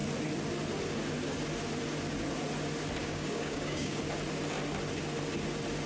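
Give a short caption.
Steady room noise of a large hall picked up by the microphone: a constant electrical-sounding hum with an even hiss over it and no clear events.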